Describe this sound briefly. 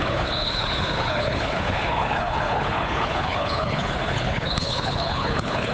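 Din of a large hall full of volleyball courts: steady chatter of voices and play.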